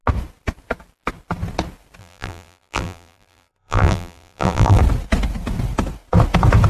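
Computer keyboard typing: scattered single keystrokes, then quicker runs of keys about halfway through and again near the end.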